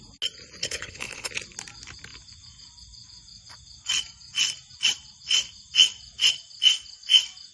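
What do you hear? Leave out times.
Pestle pounding peanuts in a mortar.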